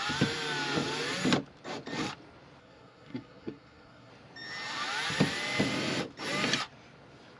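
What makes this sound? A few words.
drill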